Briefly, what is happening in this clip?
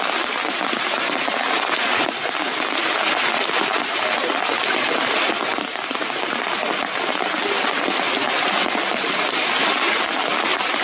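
Steady rain falling on the leaves of the forest canopy, with many individual drops striking close by throughout.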